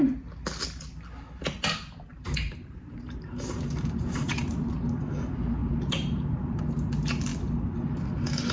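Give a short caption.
Close-up eating sounds of boiled blue crab: crackling and clicking of shell being picked apart, with wet chewing and finger-licking.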